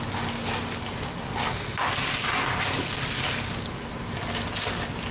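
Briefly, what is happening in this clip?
Gloved hands handling a whole raw redfish on a plastic cutting board: scattered soft rustles, crinkles and taps from the plastic gloves and the fish, over a faint steady low hum.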